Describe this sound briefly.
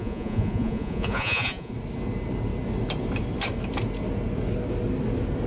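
WDM3A diesel locomotive's engine running with a steady low rumble, over which the steel centre buffer coupler's lock lifter and parts clink as they are handled.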